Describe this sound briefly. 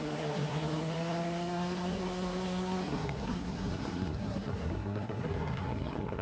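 DJI Phantom 2 quadcopter's motors and propellers humming steadily in flight, heard through the camera mounted on the drone.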